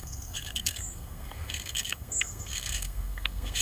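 A sharp knife blade scraping a small piece of wood to smooth it: a few short, faint scraping strokes. A couple of faint high bird chirps come through as well.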